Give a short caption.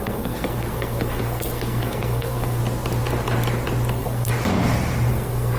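Someone chugging water from an upturned plastic Propel bottle: gulping as the thin plastic bottle crackles in scattered small clicks.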